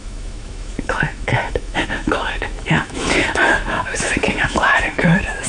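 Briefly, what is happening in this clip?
A woman whispering in phrases, with a few short pauses.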